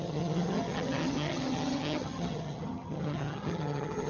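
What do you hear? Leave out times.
Several stretched sportbike engines revving up and down over and over as the bikes drift and do burnouts.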